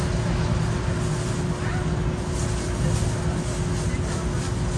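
Streetcar heard from inside the cab: a steady low rumble with a constant hum over it.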